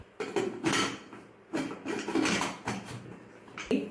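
Aluminium pressure cooker being closed and moved onto a gas burner: a series of metal clanks and knocks from the lid, handles and pan, loudest about a second in, with one sharp knock near the end.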